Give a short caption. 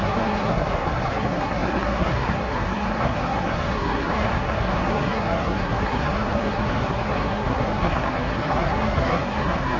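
Ferry's engines and funnel exhausts running steadily as the ship maneuvers: a loud, even rumble with a steady hum of tones through it.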